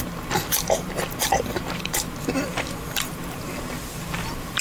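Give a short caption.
Spaghetti being eaten close to the microphone: noodles slurped in and chewed wetly, with many sharp mouth clicks.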